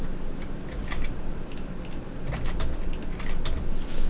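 Computer keyboard and mouse clicking: scattered, irregular single clicks of keys and mouse buttons.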